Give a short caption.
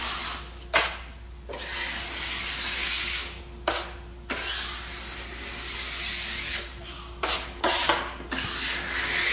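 Steel drywall knife scraping along a paper-faced metal corner bead, pressed hard to squeeze excess joint compound out from under it. It makes a series of long scraping strokes with short pauses and a few light clicks between them.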